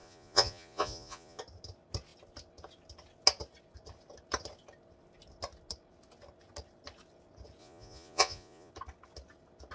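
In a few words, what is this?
mixing bowl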